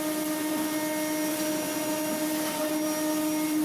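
Omnitech nested-base CNC router running as it machines a cabinet panel: a steady, pitched machine whine over a noisy hum, growing a little louder near the end.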